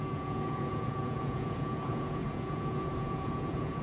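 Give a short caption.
2006 Okuma V80R CNC vertical lathe running: a steady machine hum with several constant whining tones while its axes move and the table starts to turn.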